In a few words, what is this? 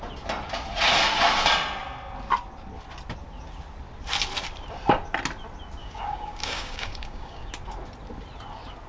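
wood chopping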